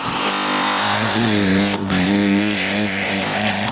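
Dirt bike engine revving hard on a steep climb. Its pitch holds high at first, breaks off briefly about two seconds in, then rises and falls quickly.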